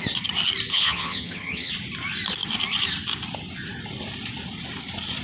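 A metal spoon scraping and clicking against a small stone mortar as ground mash is scooped out, in short bursts of scrapes. Birds chirp in the background.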